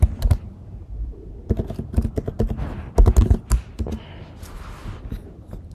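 Typing on a computer keyboard: a run of quick, irregular keystroke clicks as a wallet password is entered, loudest in a cluster a little past two and a half seconds in, then thinning out.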